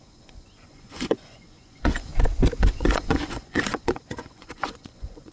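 A blade chopping and splitting a length of green bamboo: one sharp knock, then a quick, dense run of hard chops and cracks, tailing off into a few light taps.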